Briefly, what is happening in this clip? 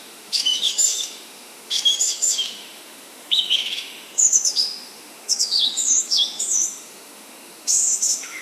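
Small birds singing and chirping.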